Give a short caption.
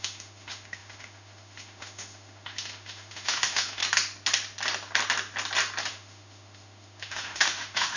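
A cat eating from its food bowl: irregular crunching clicks and bowl clinks.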